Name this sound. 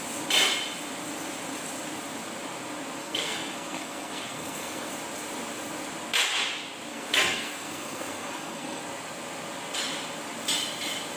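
hammer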